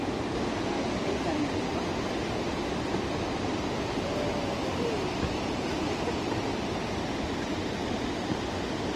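Steady rush of flowing water, a continuous even roar.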